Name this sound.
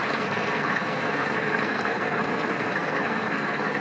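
truck engine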